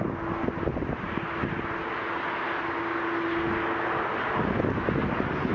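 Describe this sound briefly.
Distant motorway traffic crossing a long viaduct: a steady wash of tyre and engine noise, with wind buffeting the microphone.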